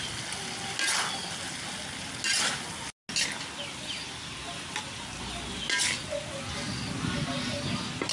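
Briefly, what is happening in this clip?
Lotus root, shrimp and pork stir-frying in a pan: a steady sizzle, with several sharp knocks and scrapes of the spatula against the pan as the food is stirred.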